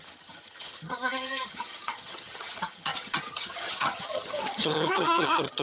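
Goat bleating twice: a short quavering bleat about a second in and a longer, louder one near the end, with scattered knocks in between.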